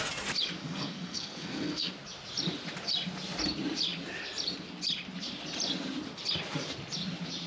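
Small birds chirping: a steady string of short, high, falling chirps, about two a second.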